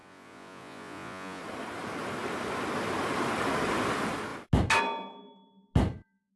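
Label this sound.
sound effect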